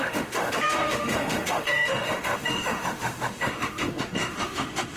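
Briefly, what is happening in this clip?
Steam locomotive whistle sounding for a road grade crossing: a long blast, a brief one.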